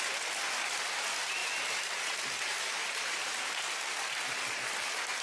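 Large audience applauding, a steady dense clapping.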